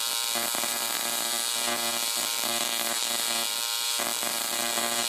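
AC TIG welding arc on aluminium: a steady buzz, with a lower pulsing tone that comes and goes roughly once a second.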